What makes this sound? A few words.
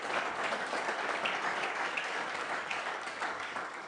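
applause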